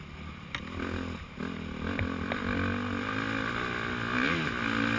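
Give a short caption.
Dirt bike engine revving up and dropping back again and again as the rider works the throttle and gears along a rough trail, heard from the rider's helmet, with scattered knocks and rattles from the bumps.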